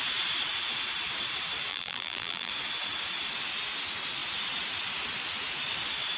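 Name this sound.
air brake valve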